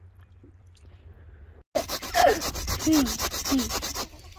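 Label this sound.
knife scraping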